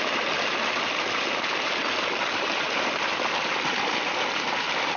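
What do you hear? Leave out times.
Steady rush of water splashing and churning into a fish pond, with the surface stirred by a crowd of baby catfish.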